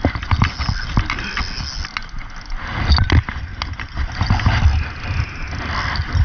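Irregular clicks and knocks over a low rumble: fishing rod and reel gear handled right against a body-worn camera during a fish fight, with a sharp double knock about three seconds in.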